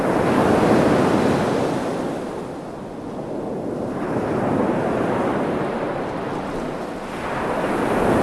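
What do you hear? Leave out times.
Sea waves breaking on a sandy beach and washing up the sand.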